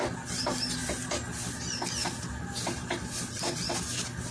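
Scissors snipping through cloth: a string of short, irregular crisp snips over a low steady hum.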